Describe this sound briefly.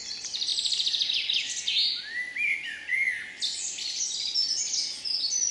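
Woodland songbirds singing.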